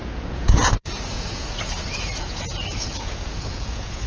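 One sharp click, then faint outdoor ambience: a low steady hiss with a few short, high bird chirps.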